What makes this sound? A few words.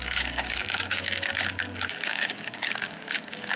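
foil wrapper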